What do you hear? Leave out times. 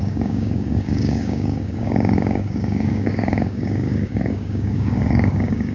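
Kitten purring steadily at close range.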